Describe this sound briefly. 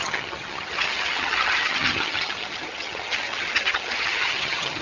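Meltwater trickling and running in a river thawing out in spring, with many small scattered ticks and drips.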